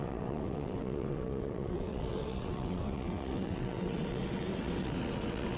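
Riding an Apollo Pro electric scooter: a steady rumble of wind buffeting the chest-mounted microphone, mixed with tyre and road noise, and a faint electric motor whine that comes and goes.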